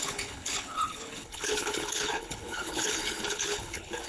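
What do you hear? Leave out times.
Cast-iron hand pump being worked: its handle strokes clank in a steady rhythm while water pours from the spout into a plastic bucket.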